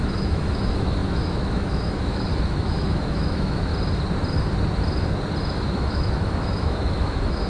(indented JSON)
{
  "title": "Parktown, Johannesburg, South Africa - frogs in the gardens hum over Jozi...",
  "date": "2016-11-08 22:20:00",
  "description": "listening to the nightly hum of Jozi from a beautiful roof-terrace over the gardens of Parktown...",
  "latitude": "-26.18",
  "longitude": "28.02",
  "altitude": "1695",
  "timezone": "GMT+1"
}